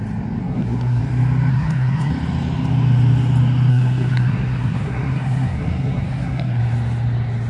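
A motor vehicle's engine hum that swells from about half a second in, peaks mid-way and fades toward the end, like a vehicle driving past.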